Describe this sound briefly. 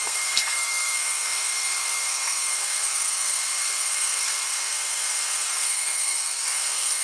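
Old canister vacuum cleaner's motor running with a steady high whine as its hose nozzle sucks dust out of a robot vacuum's brush compartment.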